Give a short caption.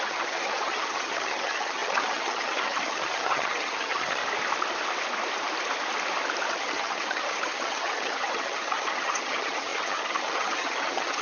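Stream water running steadily.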